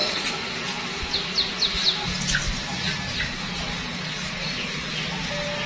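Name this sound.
bird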